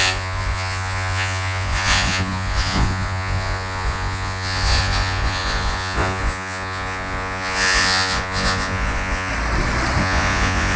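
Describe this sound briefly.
Heavy diesel semi-truck engines running at low speed while manoeuvring.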